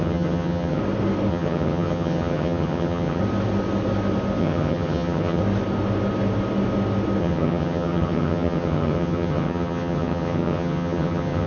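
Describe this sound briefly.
Steady machine hum with a thin high whine over it, the kind of sound a running fan or air conditioner makes, with a few faint light clicks.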